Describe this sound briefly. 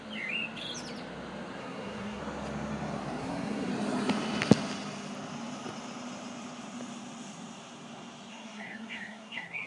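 Small birds chirping in short bursts several times.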